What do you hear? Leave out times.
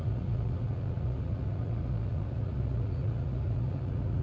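Resort Shirakami HB-E300 series hybrid diesel train running, heard from inside the car: a steady low hum over the running rumble.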